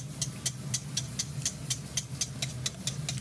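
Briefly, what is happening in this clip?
Wire whisk beating raw eggs in a stainless steel bowl.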